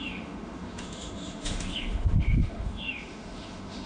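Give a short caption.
Blue jay pecking seeds and nuts from a plastic dish feeder, sharp clicks at irregular intervals, with small birds chirping in the background.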